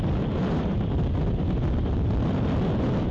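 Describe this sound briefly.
Strong wind buffeting an outdoor camera microphone: a loud, steady, rough roar heaviest in the low end.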